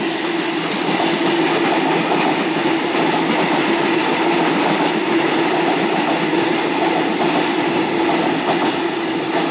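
Sydney Trains Waratah double-deck electric train passing through the station, a steady loud rumble of wheels on rail with a constant low hum and a quick run of clicks over the rail joints. It grows louder about a second in and eases a little near the end.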